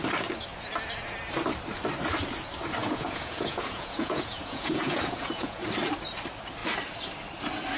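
Irregular knocks and taps of building work with wood and stone, roughly one every half second to a second, over steady outdoor hiss.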